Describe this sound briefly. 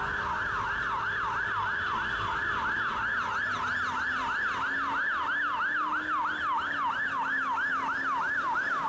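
UK emergency vehicle sirens.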